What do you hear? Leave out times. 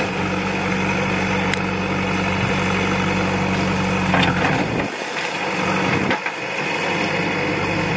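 JCB 3DX backhoe loader's diesel engine running, louder in long stretches as the backhoe arm works.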